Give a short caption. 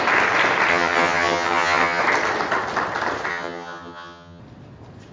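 A small audience applauding.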